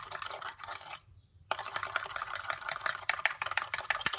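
Metal spoon stirring rice flour into milk in a small clay cup, scraping and clicking rapidly against the cup's sides and bottom, with a brief pause about a second in.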